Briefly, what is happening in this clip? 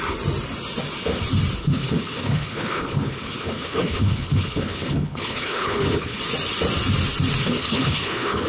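Automatic KN95 mask production line running: a steady hiss and mechanical rumble.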